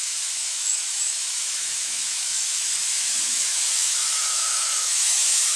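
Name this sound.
forest ambience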